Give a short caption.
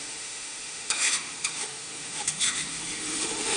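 Chicken pieces sizzling as they fry in a metal pot: a steady hiss, broken now and then by short scrapes of a spoon stirring against the pot.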